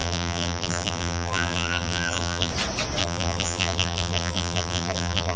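A flock of birds calling all at once, many short chirps and a few rising-and-falling calls over a steady hiss of background noise.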